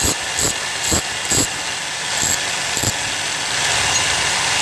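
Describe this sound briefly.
Motor-driven grinding wheel running with a flat steel strip pressed against it, grinding the shoulders off the strip's sides.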